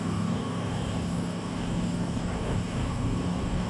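Small motorboat's engine running steadily under way, a constant low hum over the rush of the churning wake.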